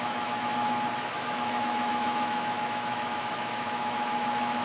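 Coleman Presidential electric furnace running steadily: an even rushing whir with a steady hum. The thermostat call has been cut, and the heating elements are shutting off one by one through their sequencers.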